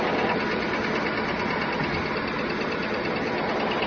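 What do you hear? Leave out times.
A 300-size fully automatic table napkin paper machine running steadily at production: a dense, even mechanical running noise with a steady hum.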